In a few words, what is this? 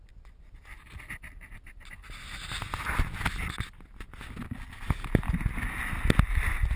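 camera handling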